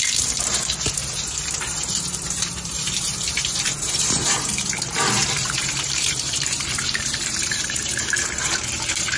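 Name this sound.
water splashing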